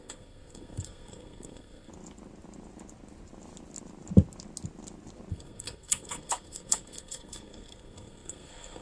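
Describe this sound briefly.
Bengal kitten suckling from a bottle nipple: faint, rapid wet clicking and smacking from its mouth, with soft purring underneath.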